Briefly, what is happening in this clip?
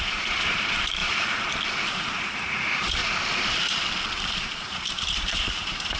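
Downhill mountain bike rolling fast down a dirt singletrack: a steady rush of tyres on dirt with wind buffeting the camera microphone.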